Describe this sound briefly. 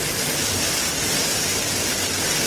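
Steady rain falling on garden trees and broad leaves, a dense, even hiss.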